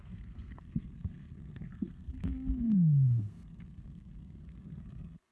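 Underwater sound picked up by a camera on a coral reef: a low rumble with scattered clicks. About two and a half seconds in comes a loud tone that falls steadily in pitch over about a second. The sound cuts off suddenly near the end.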